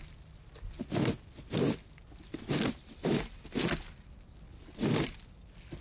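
Plastic rake dragged in short scraping strokes, about eight of them at uneven intervals.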